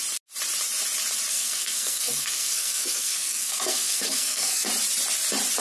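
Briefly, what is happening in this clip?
Chopped onion sizzling as it fries in a little hot oil in a kadhai, stirred with a spoon that scrapes and clinks against the pan many times.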